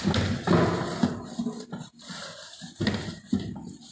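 Paper raffle ticket stubs rustling and scraping as a hand stirs them inside a raffle box, in uneven bursts with a few sharp ticks.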